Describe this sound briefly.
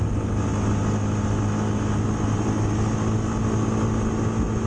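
Motorcycle engine running steadily while cruising on an open road, a constant engine hum with road noise.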